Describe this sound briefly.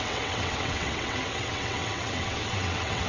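Homemade band sawmill running steadily with a constant mechanical drone while sawing an acacia log.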